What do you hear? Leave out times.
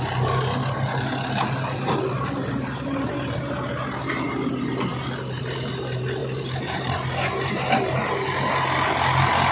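Diesel engines of a JCB 3DX backhoe loader and a farm tractor running steadily, with metallic rattling, clanking and scraping from the loader working soil into a tractor trolley.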